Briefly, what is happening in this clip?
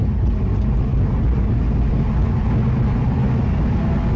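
Nissan Fairlady Z (Z34) 3.7-litre V6 and road noise from inside the moving car: a steady low rumble, the engine note rising several times as the car accelerates.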